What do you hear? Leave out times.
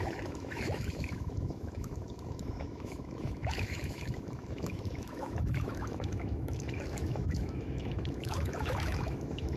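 Paddle splashing and dripping water as an inflatable kayak is paddled, with irregular strokes over water lapping against the hull.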